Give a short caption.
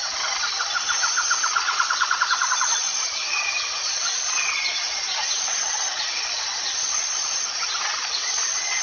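Nature ambience of insects and birds.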